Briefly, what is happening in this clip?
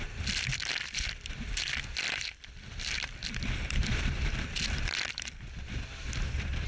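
Small fishing boat running fast through choppy seas: steady wind buffeting the microphone over the rumble of the boat's motor, broken again and again by sharp splashes of spray and the hull slapping into waves.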